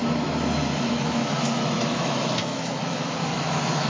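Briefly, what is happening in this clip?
Steady diesel engine-room noise of a submarine: a constant low hum under a wide hiss, with no change in speed.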